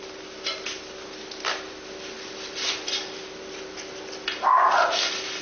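Tire lever and road-bike tire bead sliding around an Easton rim, giving a few light clicks and scrapes as the bead is worked off. A short, louder sound about four and a half seconds in stands out over a steady low hum.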